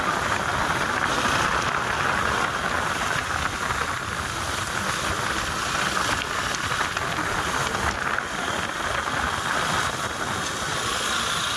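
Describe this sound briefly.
Steady rushing noise of a motorcycle on the move.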